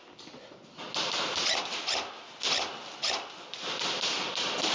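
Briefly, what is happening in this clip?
Footsteps and handling of a rifle and gear: a scattered run of sharp taps and knocks.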